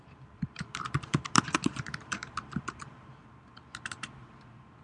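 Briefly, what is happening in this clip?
Typing on a computer keyboard.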